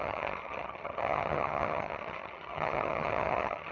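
Crumpled packing paper rustling and crinkling in uneven swells as a long length of it is pulled out of a shipping box.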